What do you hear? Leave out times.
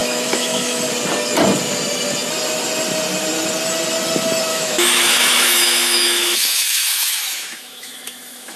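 Hand-held circular saw cutting through a wooden board.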